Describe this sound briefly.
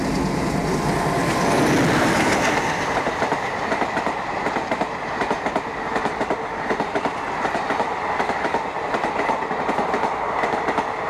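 Rebuilt WDM-3A diesel-electric locomotive approaching at speed with its ALCO 16-cylinder engine working at full power.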